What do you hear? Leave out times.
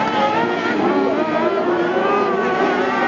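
Several car-cross buggies racing on a dirt track, their high-revving motorcycle engines rising and falling in pitch together as they accelerate through the corners.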